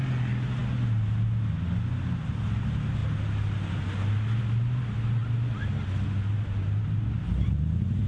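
Nissan Patrol 28D Turbo's 2.8-litre straight-six turbodiesel pulling steadily off-road, then revving up with a rising pitch over the last two seconds. A steady rushing noise runs beneath the engine.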